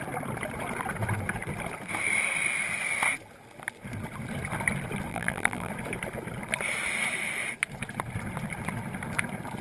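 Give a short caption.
Scuba regulator breathing heard underwater.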